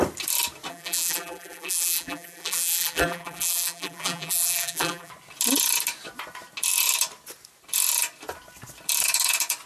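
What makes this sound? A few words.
ratcheting wrench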